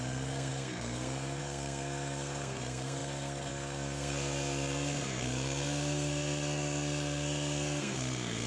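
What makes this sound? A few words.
edger engine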